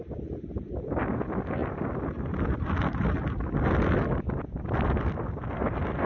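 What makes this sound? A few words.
wind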